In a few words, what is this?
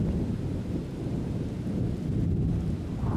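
thunderstorm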